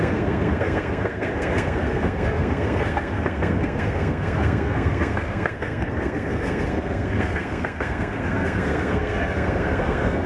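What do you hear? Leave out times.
CFR LDH1250 diesel-hydraulic locomotive and its wagons on the move, heard from aboard: a steady rumble of engine and wheels on the track.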